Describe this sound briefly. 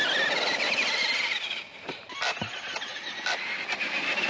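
Brushed electric motor and geared drivetrain of a Traxxas Rustler 4x4 RC truck whining, rising and falling in pitch as the throttle is opened and closed while it drives over dirt and grass.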